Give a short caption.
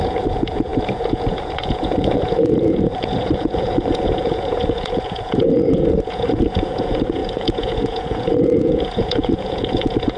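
Underwater noise picked up by a camera held in the sea: water crackling and rushing against the housing.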